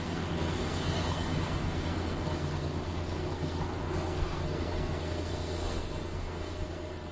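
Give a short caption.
The Komatsu 11-litre intercooled turbocharged diesel of a Steiger SM-325 Panther IV tractor running steadily under load while pulling a chisel plow.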